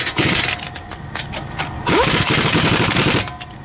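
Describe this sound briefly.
Pneumatic impact wrench hammering brake caliper bolts home at its lowest power setting, so as not to over-torque them. It goes in three rattling bursts.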